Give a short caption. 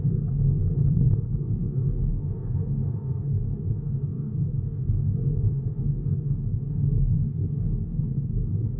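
Steady, loud rumble of a vehicle driving along a rough country lane: engine and road noise picked up by a dashcam mounted in the vehicle.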